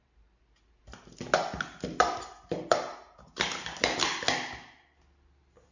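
Plastic speed-stacking cups clattering in quick succession as three sets of three are upstacked into pyramids and downstacked again, a rapid run of sharp clicks and knocks. A single short knock comes right at the start.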